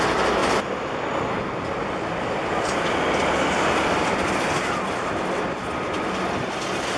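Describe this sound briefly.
Turboprop engines of taxiing Bombardier Q400 airliners (Pratt & Whitney PW150A) running with propellers turning, a loud steady droning rumble. The sound changes suddenly a few times.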